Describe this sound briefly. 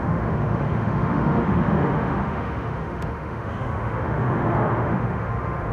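Jet airliner flying overhead: a steady rushing rumble of its engines.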